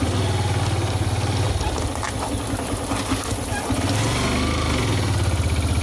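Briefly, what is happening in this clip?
Motorcycle engine running over a rough gravel track, recorded by a phone on a helmet mount: a low rumble that swells and eases several times, with a few sharp knocks.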